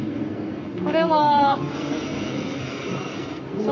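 Recorded fountain-pen writing sound played back by a writing-feel tablet as a stylus draws: a faint scratchy hiss from about a second in that stops sharply near the end. A short voice sound comes briefly about a second in, over hall murmur.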